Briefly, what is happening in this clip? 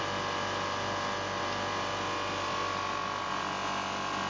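Blown film extrusion line running: a steady machine hum with several constant tones that hold unchanged throughout.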